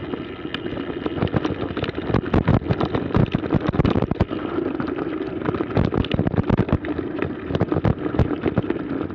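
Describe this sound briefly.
Mountain bike riding over a snow-covered trail, heard from a camera mounted on the bike or rider: a constant rattling rumble of tyres and frame with frequent sharp knocks over bumps, and wind on the microphone.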